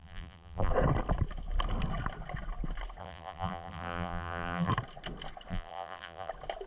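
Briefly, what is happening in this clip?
Underwater sound picked up by a submerged camera.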